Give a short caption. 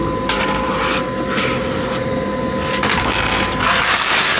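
Scattered clicks as a printer's flexible build plate is handled.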